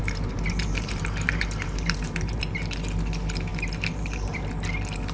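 Thin stream of tap water falling into water pooled in cupped hands, with irregular small splashes and drips as a European goldfinch bathes in it. A steady low hum underneath.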